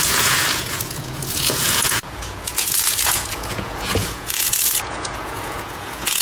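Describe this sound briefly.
Slime being handled: hands squishing and pressing soft clay-like slime, and a knife cutting through crunchy bead-filled slime, giving many small crackles and clicks.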